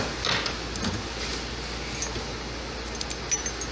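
Machined steel plates clinking against each other as they are picked through in a tool drawer: a few sharp clicks near the start, then lighter clinks with a brief metallic ring later on.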